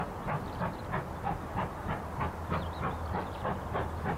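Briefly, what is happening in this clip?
GWR Large Prairie tank locomotive 4144, a two-cylinder steam engine, working a train.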